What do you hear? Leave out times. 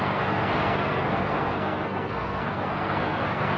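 P-51 Mustang's Merlin V-12 engine at take-off power as the fighter makes its take-off run.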